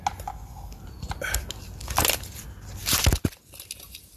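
A 16-foot steel tape measure being worked one-handed: a few small clicks, then two short rattling bursts about two and three seconds in, the second the loudest, as the blade runs out and back. The sound cuts off suddenly soon after.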